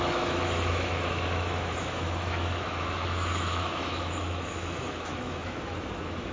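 Thai diesel railcar train (THN type) pulling away: a steady low engine hum with track and running noise, slowly fading as it recedes.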